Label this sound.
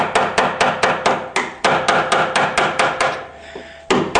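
hammer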